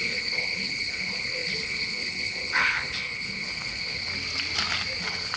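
A steady, high-pitched insect drone, such as crickets, with one short louder sound about three seconds in and a few faint clicks near the end.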